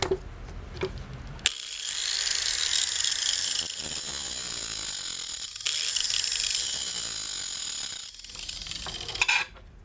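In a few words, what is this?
angle grinder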